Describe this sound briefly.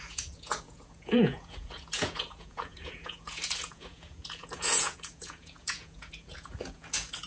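Close-miked eating of a Cajun-sauce crawfish and mussel boil: faint wet chewing with irregular lip smacks and sharp little clicks.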